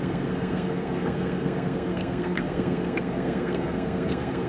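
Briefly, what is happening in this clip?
Car engine idling with a steady hum, under faint scattered clicks and smacks of chewing.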